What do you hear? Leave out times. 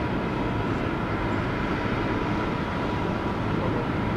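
Jet airliner engines running steadily: an even rush of noise with a faint whine of steady tones above it.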